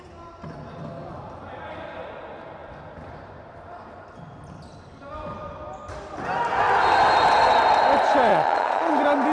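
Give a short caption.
Futsal play in a sports hall: the ball kicked and bouncing on the wooden floor, with players calling out.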